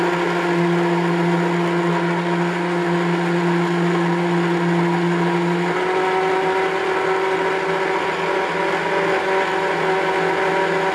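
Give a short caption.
Electric mixer grinder running steadily, its motor whining as it grinds banana and sugar in a steel jar with the lid held down.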